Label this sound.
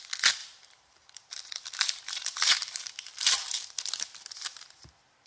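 foil wrapper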